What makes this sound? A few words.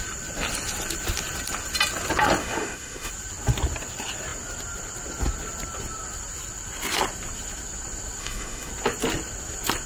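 knocking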